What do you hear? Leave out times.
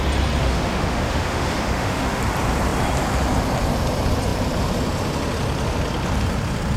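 Road traffic.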